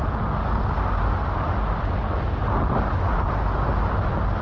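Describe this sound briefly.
Wind buffeting a camera's microphone while windfoiling: a loud, steady low rumble with a rushing hiss above it.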